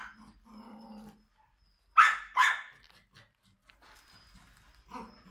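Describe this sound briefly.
Dog barking.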